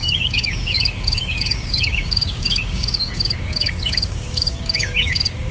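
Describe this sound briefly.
Nature ambience: insects chirping in a fast, even pulse, with birds chirping over them and a steady low rumble underneath.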